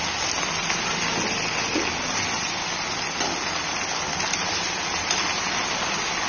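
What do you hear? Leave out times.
Genjer (yellow velvetleaf) stalks and leaves sizzling steadily in hot oil in a wok over high heat, with a few light clicks of chopsticks against the pan as the greens are stirred.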